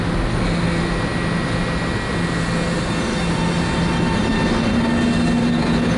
Ln., Jixiang St., Shulin Dist., New Taipei City - Traveling by train
Traveling by train, traffic sound
Sony PCM D50+ Soundman OKM II